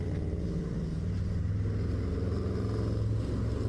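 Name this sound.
engine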